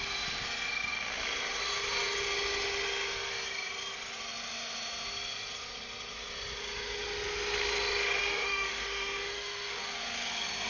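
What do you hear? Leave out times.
Radio-controlled scale MD 520 helicopter in flight: its rotor and motor run together with the scale turbine whine played by an onboard Aerosound sound module. The steady whine grows louder and softer as the model flies nearer and farther away.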